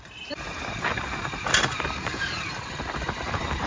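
Strong wind buffeting the microphone: a dense, gusting low rumble that starts abruptly about half a second in, with one sharp click near the middle.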